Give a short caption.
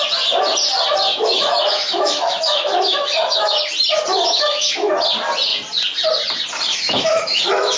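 Several dogs barking and yipping without a break, their calls overlapping.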